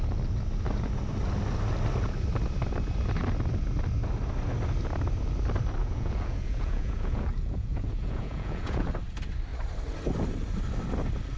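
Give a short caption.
Sport motorcycle engine under way with heavy wind noise on the microphone.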